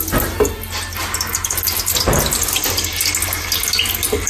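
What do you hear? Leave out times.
Kitchen tap running into a sink.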